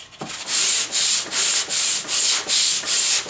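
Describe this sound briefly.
Hand sanding.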